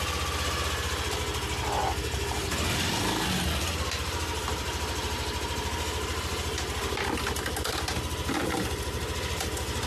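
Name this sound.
scooter engine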